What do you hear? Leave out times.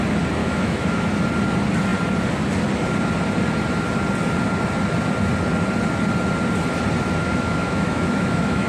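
Cross flow chain shredder running and shredding washing machines and refrigerators, with a steady heavy drone and a thin steady whine.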